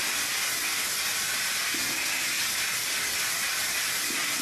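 Makeup setting spray hissing from its can in one long, steady, unbroken spray.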